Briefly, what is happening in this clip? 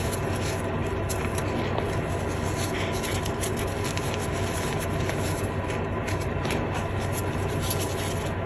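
Fingers crumbling and rubbing blue reformed chalk, crushed bars and powder, giving a soft, steady crackle and rustle with a few sharper crunches now and then. A steady low electrical hum sits underneath.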